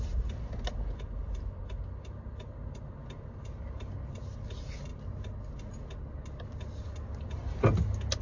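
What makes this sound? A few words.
car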